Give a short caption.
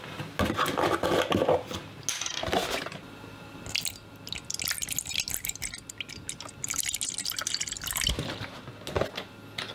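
Rustling and crinkling of a plastic packet being torn open and handled.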